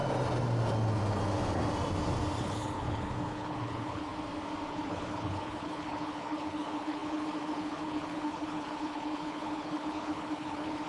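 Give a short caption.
Electric tram.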